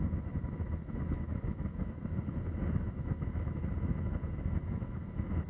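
Steady low rumble of engine and airflow noise from on board the aircraft filming from the air, with a faint steady whine above it.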